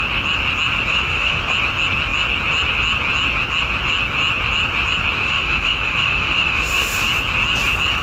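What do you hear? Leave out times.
A chorus of many frogs calling together, a dense, steady, rapidly pulsing high-pitched trill with no breaks.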